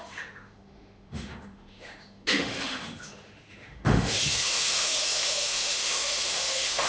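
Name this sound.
water tap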